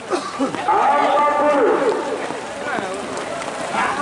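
Bull lowing: one long moo from about a second in, dropping in pitch as it ends, with people's voices around it.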